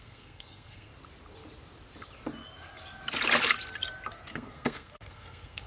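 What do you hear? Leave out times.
Water sloshing and splashing as hands wash and rub squid pieces in a large aluminium bowl of water.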